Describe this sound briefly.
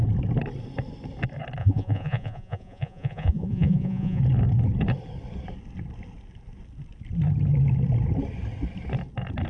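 Scuba diver breathing through a regulator, heard underwater.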